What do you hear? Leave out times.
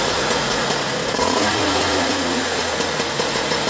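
Two-stroke kart engine running on its stand.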